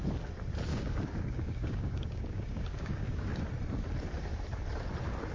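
Mountain bike rolling down a rocky dirt trail, with tyres on loose stones and the bike rattling in short clicks over a steady rumble of wind buffeting the microphone.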